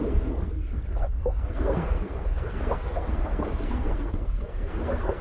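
Light wind rumbling on the microphone, stronger for a moment at the start, with faint small clinks of a spoon in a metal bowl.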